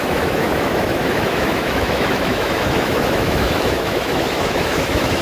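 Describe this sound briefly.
Ocean surf breaking and washing up a sandy beach.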